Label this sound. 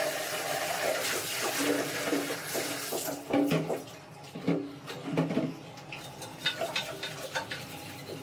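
scrubbing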